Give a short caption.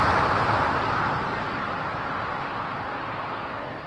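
A car that has just sped past, its noise fading away steadily as it drives off into the distance.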